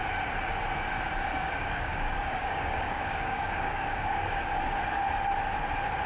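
A BART train car heard from inside, running steadily: a low rumble with a steady high-pitched whine over it.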